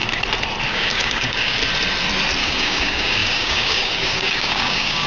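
HO-scale model train rolling along the layout track: a steady hiss with many small scattered clicks of wheels on the rails.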